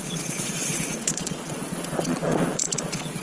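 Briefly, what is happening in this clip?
Fishing reel clicking in a few short bursts while a hooked fish is being played on the line.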